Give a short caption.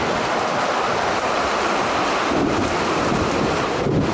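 Heavy rain pouring steadily in a severe thunderstorm.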